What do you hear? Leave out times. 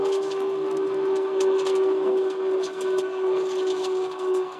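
Cabin noise of an Airbus A320-family airliner rolling out on the runway just after landing: a steady jet-engine hum holding one constant tone over a wash of noise, with scattered light knocks and rattles.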